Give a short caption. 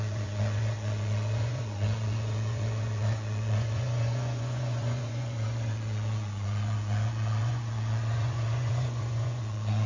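Toyota Hilux off-road truck's engine running loudly at a steady pitch.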